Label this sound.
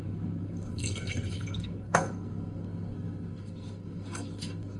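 pouring liquid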